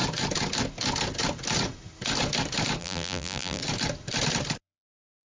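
Typewriter typing: rapid key strikes, several a second, with a brief pause a little before the halfway point, then typing again until it stops abruptly about a second before the end.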